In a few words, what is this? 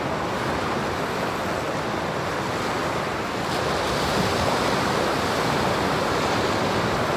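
waves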